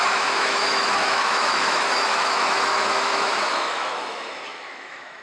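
Numatic NDD 900A vacuum extractor running: a steady rush of air with a constant motor hum and whine. It starts abruptly and fades away over the last two seconds.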